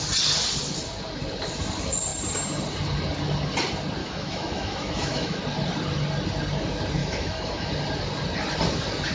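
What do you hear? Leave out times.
Pneumatic high-frequency PVC welding press and workshop machinery: a steady low hum with several short hisses of compressed air.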